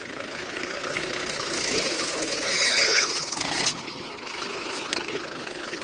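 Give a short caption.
Mahindra 475 tractor's diesel engine running steadily as it pulls a disc harrow through dry soil, growing fainter as the tractor moves off.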